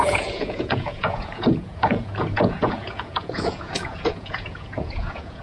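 Irregular light knocks and taps on a small Gheenoe boat on the water, about two a second, over a low steady background.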